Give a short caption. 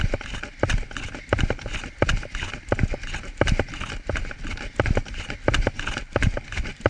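Running footsteps striking grass in a steady, fast stride: a regular rhythm of thuds.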